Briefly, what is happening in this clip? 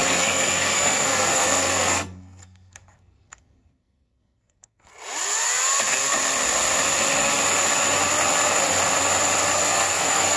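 EGO 14-inch cordless electric chainsaw cutting through wooden blocks, its motor giving a steady whine.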